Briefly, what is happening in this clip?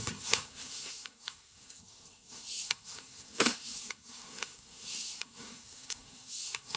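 Sewer inspection camera's push cable being pulled back out of the line, with irregular rubbing, scraping and clicking and two brief pauses, over a faint steady hum.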